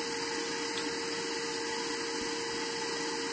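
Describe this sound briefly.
Steady whir of a small motor with a faint hum.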